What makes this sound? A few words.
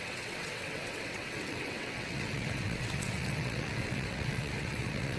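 ambient noise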